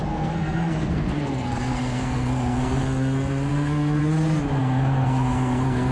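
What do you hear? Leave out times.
Rotax DD2 kart's two-stroke engine racing, heard from on board.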